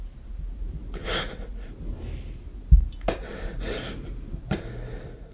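A person breathing audibly, with two long breaths or gasps. A dull thump about three seconds in, and a couple of light clicks after it; the sound cuts off just before the end.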